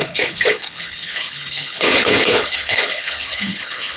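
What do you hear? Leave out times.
A steel spoon clinking and scraping against a stainless steel kadai as onions are stirred, in several separate clatters.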